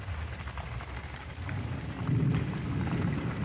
Soundscapes > Nature
Rain pattering upon leaves. The occasional sound of thunder as well. Recorded in Ohio.